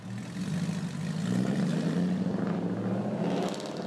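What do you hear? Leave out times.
Mercedes-Benz CW311's AMG-tuned V8 running.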